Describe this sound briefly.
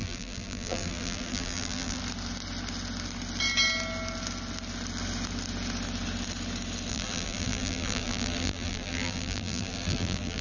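Stick (arc) welding on a steel water pipe: the electrode arc crackles and sizzles steadily as a bead is run to seal a leak with a patch. Under it runs a steady low engine hum.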